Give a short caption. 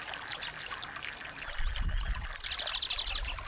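Small songbirds chirping.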